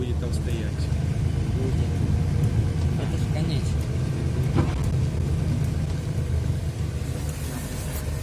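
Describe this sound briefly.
Inside a Mercedes-Benz O530 Citaro city bus on the move: the engine and drivetrain drone over road rumble.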